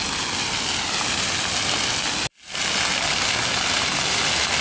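Fountain water splashing: a steady rushing hiss, with a brief dropout about halfway through where the recording cuts.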